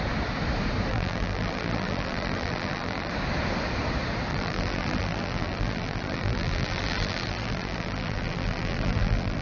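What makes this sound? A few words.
ocean waves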